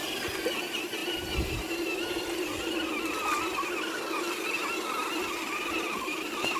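Whine of a scale RC Land Cruiser 80 crawler's electric motor and gearbox, a steady high whine that wavers slightly with the throttle as it drives through a muddy, water-filled rut.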